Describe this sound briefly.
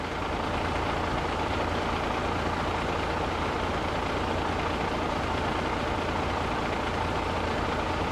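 Idling engines of an ambulance and other emergency vehicles.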